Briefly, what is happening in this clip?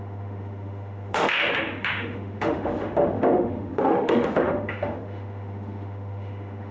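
A 9-ball break on a pool table.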